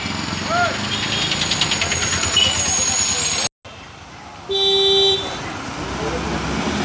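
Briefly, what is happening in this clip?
Buses and road traffic running.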